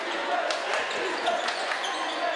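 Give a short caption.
Crowd voices chattering in a gym, with a few louder shouts, while a basketball is dribbled on the hardwood court with short, sharp bounces throughout.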